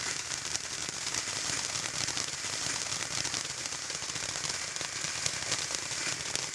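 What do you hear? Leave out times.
Pixie Dust ground fountain firework burning: a continuous spraying hiss with crackle.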